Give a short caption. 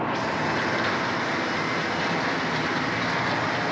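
Salem 1600 coal auger drill running, its engine and auger drive making a loud, steady drone.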